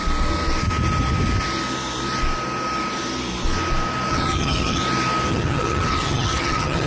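Dyson V11 Absolute cordless stick vacuum running steadily with a whine from its motor as the motorised brush head is pushed back and forth over carpet. A few low bumps come about half a second in and again near the end.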